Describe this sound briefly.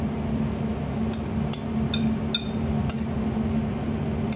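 Something clinking against a glass bowl of dressing in quick, irregular runs, each tap ringing briefly.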